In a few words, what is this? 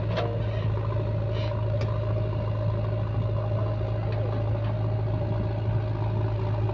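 diesel engine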